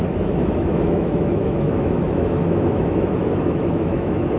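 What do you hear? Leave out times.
R188 subway train running at speed, heard from inside the car: a loud, steady rumble of wheels on rail with a faint pitched whine over it.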